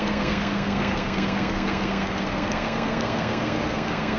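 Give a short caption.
Interior sound of a Scania L113CRL single-deck bus under way: its 11-litre six-cylinder diesel engine runs with a steady low hum over continuous road and body noise.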